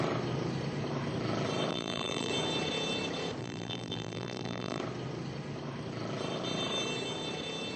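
Steady vehicle noise, with high-pitched tones coming in twice and then fading.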